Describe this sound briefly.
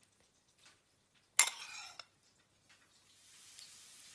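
Table knife scraping and clinking against a ceramic bowl, a plate and bread while mashed avocado is spread on slices of whole-grain bread.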